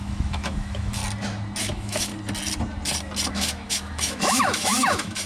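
Hand sanding with sandpaper: a steady rhythm of rasping strokes, about three a second. Near the end come two short squeaks that rise and fall in pitch, the loudest sounds here.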